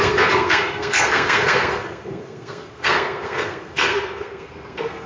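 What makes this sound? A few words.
subway train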